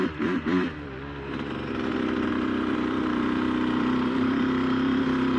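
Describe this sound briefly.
Dirt bike engine revving up and down in quick blips.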